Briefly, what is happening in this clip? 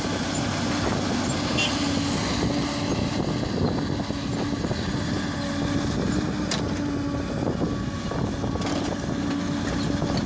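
Hidromek 220 LC crawler excavator's diesel engine running steadily under working load, with a steady drone.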